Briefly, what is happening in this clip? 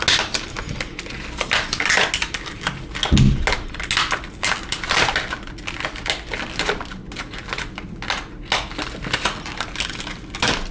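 Clear plastic packaging of small toy wrestler figures crinkling and crackling as it is torn open by hand, in irregular sharp clicks and rustles.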